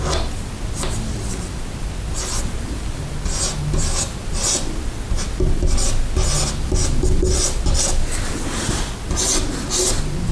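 Chalk writing on a board: faint, irregular short scratchy strokes as words are written out, a little louder and busier in the second half.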